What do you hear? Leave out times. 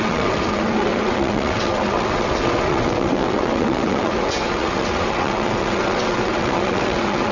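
Running sound inside a Seibu 2000 series field-chopper-controlled electric train's motor car at a steady speed. A steady low hum sits over the rumble of wheels on rail, with a few faint clicks.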